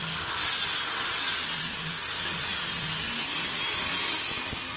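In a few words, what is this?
angle grinder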